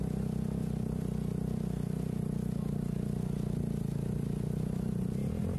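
Motorcycle engine running at a steady speed, its note changing near the end.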